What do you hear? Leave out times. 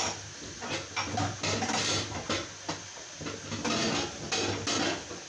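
Irregular light knocks and clatter of plates being handled on a kitchen counter as orange segments are picked up and laid on top of a cake.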